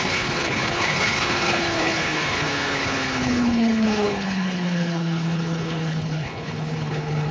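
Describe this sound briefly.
Suzuki GSX-R 750's inline-four engine, heard from on the bike at speed.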